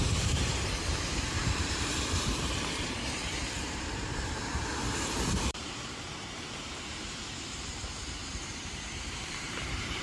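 Cars driving past on a rain-soaked road, tyres hissing on the wet asphalt over a low rumble. About five and a half seconds in, the sound cuts to a steadier, quieter hiss of rain.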